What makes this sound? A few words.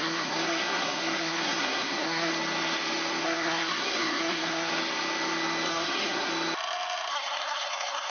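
drill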